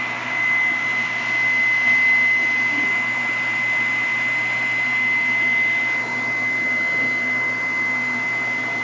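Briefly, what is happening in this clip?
Small electric centrifugal water pump running under a water test, a steady motor whine over the hiss and splash of water spraying from a leaking fitting.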